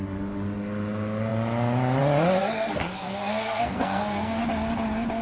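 A car engine accelerating hard, its pitch climbing steadily for about two and a half seconds, then held high and wavering before easing off near the end.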